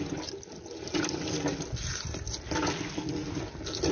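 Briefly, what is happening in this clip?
Running water splashing into a white bathtub while a sponge scrubs mud off its surface.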